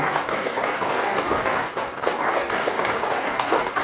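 Audience applause: many people clapping.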